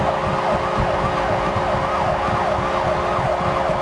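Arena goal celebration after an overtime winning goal: a goal horn holding a steady low chord while a siren wails rapidly up and down, about three sweeps a second, over a loudly cheering crowd.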